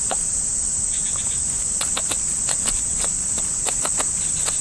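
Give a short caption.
Insects trilling in a steady high-pitched drone, with many scattered faint sharp clicks and two brief low thumps.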